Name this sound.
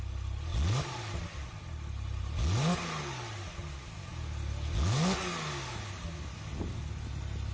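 car exhaust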